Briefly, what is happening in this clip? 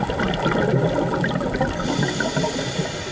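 A scuba diver breathing through a regulator underwater.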